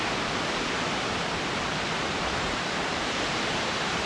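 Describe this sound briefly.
Fast whitewater of the Baspa River rushing past in a steady, unbroken stream of water noise.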